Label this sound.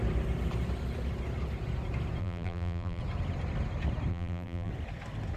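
engine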